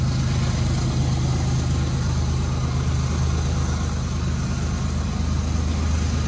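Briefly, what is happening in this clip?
Diesel freight locomotives running, a steady low engine rumble that slowly grows quieter.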